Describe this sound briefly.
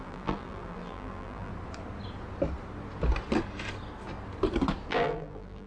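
Wooden beehive boxes and frames knocking and scraping as the hive is handled during an inspection.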